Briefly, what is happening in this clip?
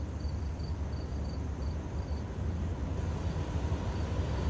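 Low, steady rumble of an approaching CSX diesel freight locomotive, still distant and slowly growing louder.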